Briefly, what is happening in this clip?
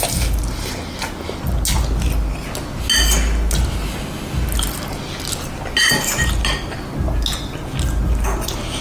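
Eating a bowl of ramen noodles with a fork: the fork clinks against the bowl between soft chewing and mouth sounds.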